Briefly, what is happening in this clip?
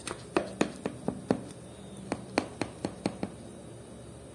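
Table knife cutting soft baked bread in a metal baking pan, the blade knocking and scraping against the pan in irregular sharp clicks and taps.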